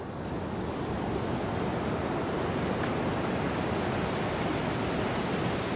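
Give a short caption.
Steady wind and sea noise, an even rush with no distinct events.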